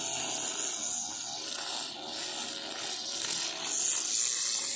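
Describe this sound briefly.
Husqvarna 542RBS backpack brushcutter's two-stroke engine running, spinning a head of 2.2 mm nylon trimmer line through grass, its pitch rising and dipping again and again as the line takes load.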